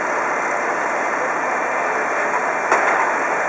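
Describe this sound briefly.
Steady distant vehicle noise from fire engines and traffic running at a snowy city square, an even hum with no clear rhythm.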